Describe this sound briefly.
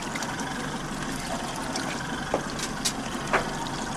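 A boat's engine running steadily, with water sloshing against the hull.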